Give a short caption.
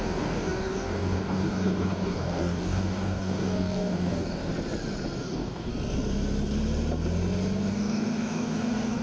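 Heavy diesel engine of a crawler bulldozer working, its note rising and falling repeatedly under load.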